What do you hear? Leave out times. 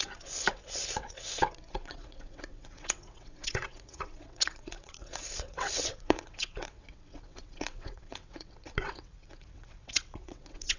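Close-miked eating of sauced chilli chicken wings and chowmein: wet chewing, biting and crunching, with many irregular sharp mouth clicks and smacks.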